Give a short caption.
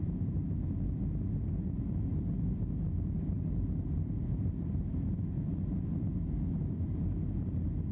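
Boeing 757 cabin noise as the airliner rolls along the ground after a night landing: a loud, steady low rumble from the engines and the wheels on the pavement.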